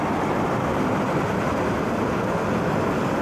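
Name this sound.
stream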